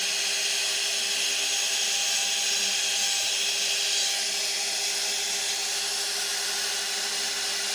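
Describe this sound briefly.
CNC router spindle with a tapered carving bit cutting relief into a wooden panel: a steady whine over the continuous hiss and rasp of the bit in the wood.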